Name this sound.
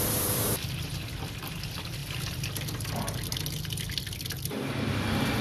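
pouring liquid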